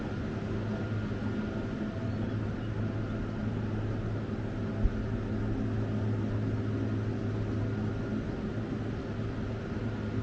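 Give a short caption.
Steady machinery hum made of several steady tones, the low one strongest.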